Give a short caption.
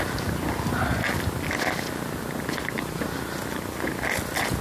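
Handling noise from a stretch fabric cover being pulled and tugged into place over a plastic portable toilet: rustling with scattered sharp clicks and snaps, mixed with footsteps on gravel.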